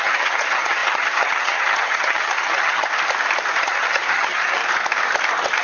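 Audience in a lecture hall applauding steadily, with some cheering, at the end of a talk.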